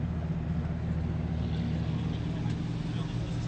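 A steady low machine hum under a constant haze of indistinct background voices.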